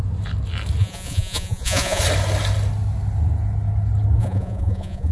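A weighted cast net landing on the water about two seconds in, a brief spattering splash under a second long, over a steady low rumble.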